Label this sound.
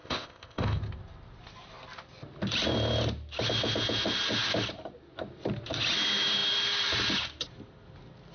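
cordless drill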